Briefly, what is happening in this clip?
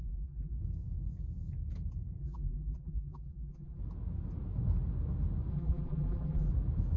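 Cabin noise of a Volkswagen Jetta with a 1.4 TSI turbocharged four-cylinder, driving: a steady low rumble of engine and road.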